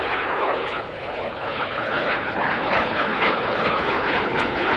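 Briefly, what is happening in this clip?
F-35B Lightning's F135 turbofan jet engine.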